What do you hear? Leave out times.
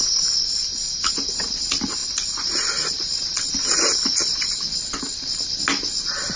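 Close-up eating sounds from someone eating fish by hand: chewing, lip smacks and sharp mouth clicks.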